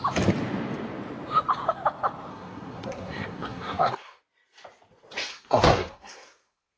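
Heavy punching bag struck, a couple of short loud thuds about a second apart, the last the loudest. Before that, a noisy stretch with scattered knocks and bumps that cuts off abruptly.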